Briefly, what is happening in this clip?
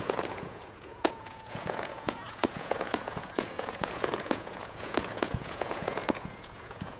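Aerial fireworks display.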